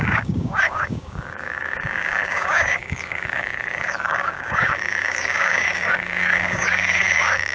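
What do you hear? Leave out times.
A dense chorus of many frogs calling at once, fast pulsed calls overlapping without a break. Low rumbles rise through it a few times and are the loudest moments.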